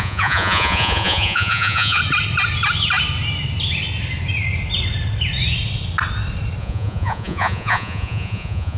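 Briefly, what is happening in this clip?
Wild turkey gobbler gobbling.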